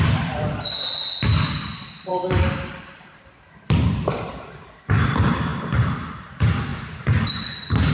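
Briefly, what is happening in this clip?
Basketball dribbling and bouncing on a hardwood gym floor, sharp repeated bounces echoing in the hall, mixed with short high sneaker squeaks from players moving on the court.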